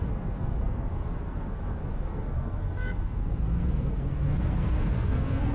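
Steady road and traffic rumble from a car driving on city streets, with one short car horn toot about two and a half seconds in. Near the end an engine rises in pitch as a vehicle speeds up.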